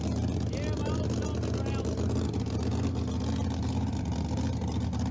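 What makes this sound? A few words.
race car engine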